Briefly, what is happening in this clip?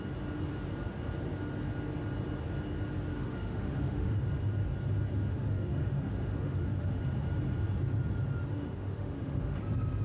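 Electric tram running.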